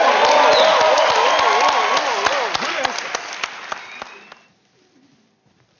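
Studio audience applauding, with cheering voices held over the clapping. It fades out and stops about four and a half seconds in.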